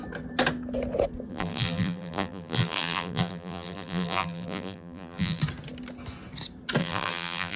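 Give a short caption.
A run of irregular light clicks and taps as a glass slow-cooker lid with a metal rim is handled and knocked against the crock while being seated.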